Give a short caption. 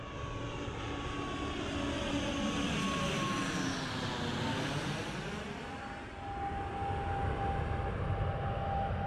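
Twin-turboprop airliner passing low overhead.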